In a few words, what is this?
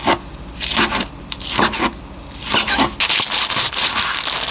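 kitchen knife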